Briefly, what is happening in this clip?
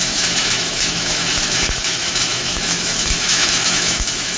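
Shielded metal arc (stick) welding with a 7018 electrode on a vertical plate joint: the arc burns with a continuous crackling sizzle full of fine rapid pops.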